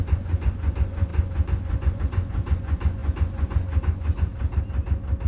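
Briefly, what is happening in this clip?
Narrowboat's diesel engine ticking over.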